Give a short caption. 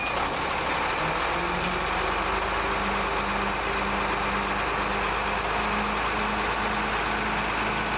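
A heavy 10-wheel dump truck's diesel engine running steadily.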